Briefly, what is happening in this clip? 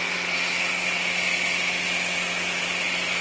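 Diesel engines of two Mahindra tractors, a 575 DI and a 585, running steadily under load while they pull against each other in a tug-of-war. The engine note holds a constant pitch throughout.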